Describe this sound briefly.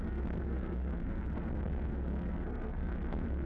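Loud, steady wind buffeting on the microphone of a camera riding along on a moving bicycle, a deep rumbling noise with no breaks.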